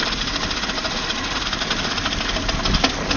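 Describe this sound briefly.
Drum kit, bass guitar and electric guitar dragged over a wet road surface, picked up through the guitars' line signal and an overhead drum mic.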